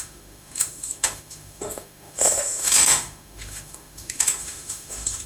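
Child eating natto: a small fork clicking and scraping against the plastic natto tray in short scattered ticks, with eating noises as he takes the sticky strands into his mouth. A louder, longer noisy sound comes about two and a half seconds in.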